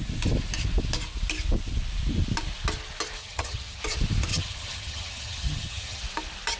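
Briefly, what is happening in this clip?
Stir-frying in a wok: a metal spatula clanks and scrapes against the pan while the food sizzles.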